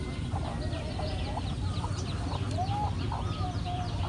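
Domestic hens clucking in short curved calls, with a scatter of quick high chirps over a steady low rumble.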